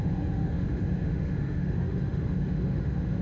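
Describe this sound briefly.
Boeing 777-300ER's GE90-115B jet engine heard from the cabin.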